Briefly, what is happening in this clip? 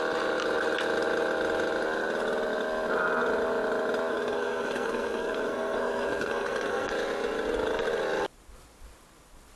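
Demon CS 58T 55 cc two-stroke chainsaw, still being run in, cutting at full throttle into a fresh alder trunk, its pitch wavering and sagging as the chain bites.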